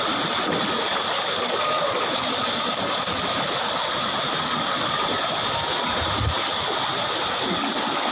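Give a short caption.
Shallow stream running steadily over rocks, with a few small splashes of water around a child sitting in it.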